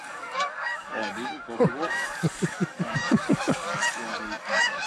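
A large flock of geese honking overhead: a dense chorus of many overlapping honks, with a run of louder, closer calls in the middle.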